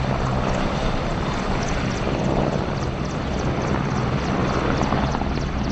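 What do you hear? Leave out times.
AW101 Merlin helicopter running up close: rotor beat and turbine engines together in a loud, steady noise.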